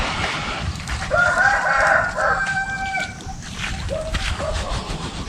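A rooster crowing once, a held call lasting about two seconds, followed a little later by two short clucks.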